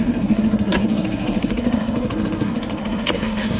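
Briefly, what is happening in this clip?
Skiff's outboard motor idling steadily, with scattered light clicks and knocks over it.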